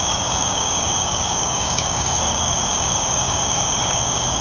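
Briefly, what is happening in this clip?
Insects trilling in a steady, unbroken high drone, with rustling and a few light clicks from the camera being handled.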